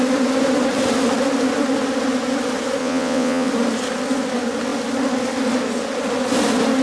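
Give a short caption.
A dense mass of honeybees buzzing close by in a steady, even low hum.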